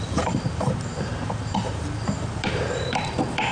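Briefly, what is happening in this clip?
Irregular faint clicks and taps of a metal Allen wrench turning a small inset screw and washer down into the base of a sewing machine carrying case.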